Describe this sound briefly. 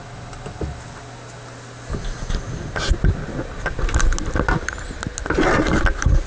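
A steady low hum.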